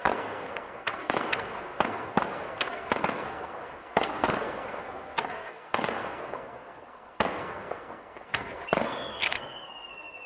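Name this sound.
fireworks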